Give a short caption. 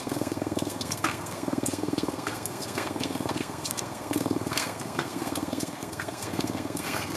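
Eurasian lynx purring steadily while being stroked.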